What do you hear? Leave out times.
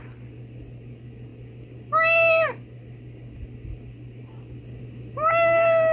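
Meows traded back and forth between a person imitating a cat and a long-haired tabby cat answering.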